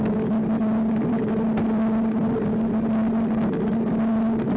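Knobby 29-inch mountain bike tyres humming on asphalt at speed, a steady droning tone that holds its pitch, under a loud rush of wind over the microphone.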